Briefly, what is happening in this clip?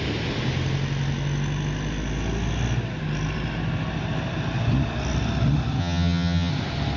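Steady motor engine noise over breaking surf and wind.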